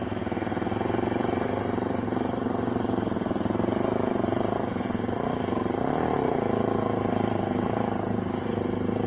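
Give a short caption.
Dirt bike engines running through a river crossing, one bike growing louder as it rides through the shallows toward the listener, its tyres throwing up a hiss of water spray.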